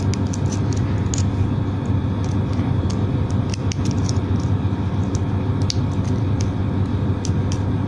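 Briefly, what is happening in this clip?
A serrated knife blade scraping and prying at the small circuit board of a Redmi AirDots earbud during a teardown: faint scratching and small clicks.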